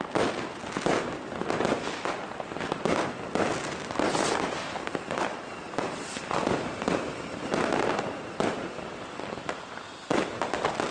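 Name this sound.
fireworks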